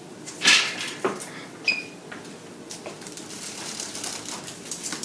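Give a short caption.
Dog scrambling about on a tile floor among wooden chairs: scattered claw clicks and knocks.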